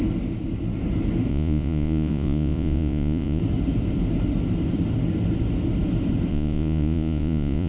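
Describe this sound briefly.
Boeing 737-800 cabin noise during descent: the steady rumble of its CFM56 jet engines and the airflow.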